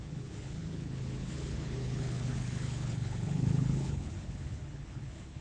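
A motor vehicle engine running as a low, steady hum that swells to its loudest about four seconds in, then eases off.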